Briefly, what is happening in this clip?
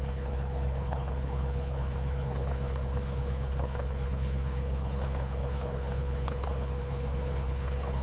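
An engine running at a steady speed: a constant low drone that does not change in pitch.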